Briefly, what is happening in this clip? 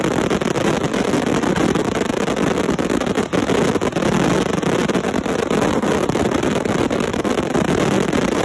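Several 500-gram consumer firework cakes firing together in a dense, unbroken barrage, launch thumps and bursting crackle running into one another with no pause.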